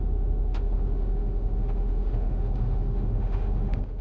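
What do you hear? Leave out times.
Steady low rumble of an engine running.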